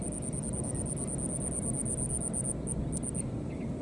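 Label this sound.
insect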